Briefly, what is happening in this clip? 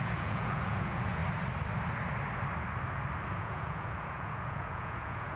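Wide-body airliner's jet engines at takeoff power during the takeoff roll.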